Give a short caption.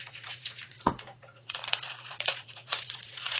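A thin sheet of Deco Foil transfer foil crinkling as it is handled and cut to size: a run of irregular crackles and rustles.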